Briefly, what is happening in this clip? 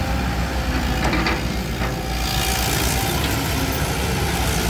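Diesel engine of a Caterpillar tracked excavator running steadily as it digs and loads soil.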